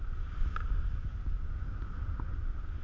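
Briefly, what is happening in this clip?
Wind rushing over an action camera's microphone as randonnée skis run downhill, hissing and scraping over wind-packed snow, with a few sharp clicks.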